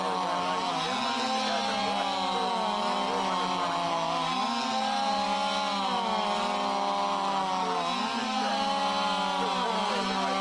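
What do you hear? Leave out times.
Chainsaws running flat out through upright logs in a chainsaw race, the engine pitch dropping as each cut bites and rising again as it clears, over and over.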